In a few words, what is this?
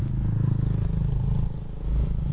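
scooter engine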